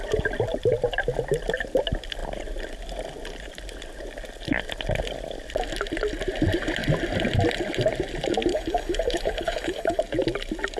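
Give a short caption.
Muffled underwater sound of a submerged camera: water churning and bubbling, with scattered sharp clicks and crackles.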